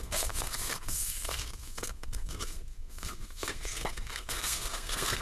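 Paper banknotes rustling and crinkling as a few bills are folded by hand and slipped into a paper cash envelope: a series of short scratchy rustles and crackles.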